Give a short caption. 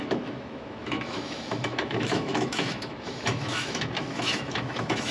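Small metal bolts, nuts and fender washers being handled and threaded together by hand, with irregular clicks, clinks and scraping of metal on metal as a bed-rack foot is bolted loosely to a truck's cargo rail.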